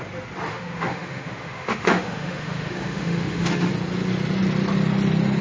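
A few sharp clicks from the microwave oven's door latch hooks as they are handled, over a steady low mechanical hum that grows louder in the second half.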